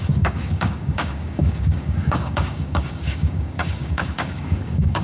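Chalk writing on a blackboard: an irregular string of faint taps and short scratches as letters are written.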